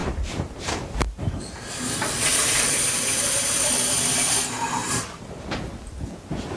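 A tap running, water filling a container for about three seconds from about two seconds in, after a few light knocks of handling.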